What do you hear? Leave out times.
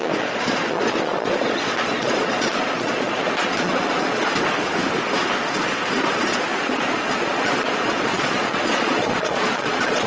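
Wheels of a vintage railway coach running on the track, clicking repeatedly over rail joints and pointwork, with the steady rumble of the moving train.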